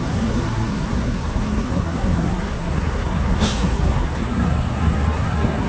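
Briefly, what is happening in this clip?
Steady low rumble of vehicles at a railroad crossing, with no sharp events standing out.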